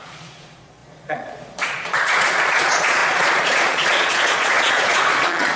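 A small audience applauding: the clapping starts about two seconds in and stays steady.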